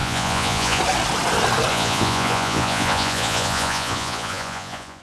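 Steady rushing noise, like water or air, that fades out about five seconds in.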